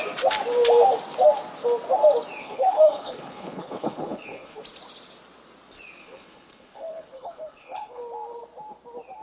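Birds chirping softly: short falling chirps over a lower warbling call, fading gradually over the last few seconds.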